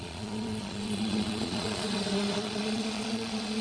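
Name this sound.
diesel engine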